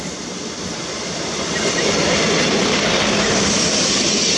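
SA134 diesel railcar pulling into the station and passing close by. Engine and wheel noise grow louder, and a steady low drone sets in about two seconds in as the front draws level.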